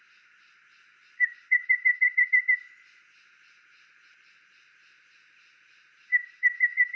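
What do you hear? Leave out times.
Golden babbler (Cyanoderma chrysaeum) singing.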